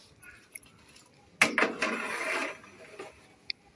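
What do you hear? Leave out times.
Thick soup in a large aluminium pot being stirred with a long metal ladle.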